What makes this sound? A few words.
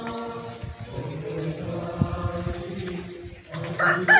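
rooster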